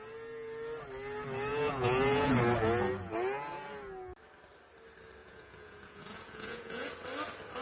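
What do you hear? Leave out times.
Two-stroke snowmobile engines revving in three short clips, their pitch rising and falling with the throttle.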